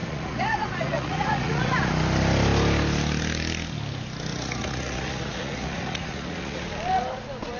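A motor vehicle engine running, growing louder to a peak about two and a half seconds in and then falling back, with scattered voices of people in the street over it.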